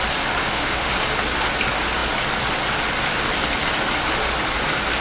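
Steady rain falling, an even wash of drops that holds the same level throughout.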